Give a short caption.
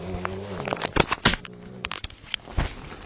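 Phone handling noise.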